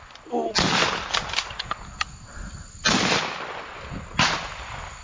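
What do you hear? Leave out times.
Shotgun blasts at incoming doves.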